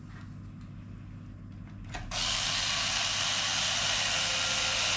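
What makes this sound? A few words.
electric screwdriver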